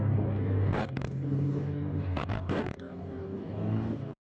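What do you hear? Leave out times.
Car engines and exhausts running as cars drive slowly past, each a steady low note that changes pitch as another car comes by.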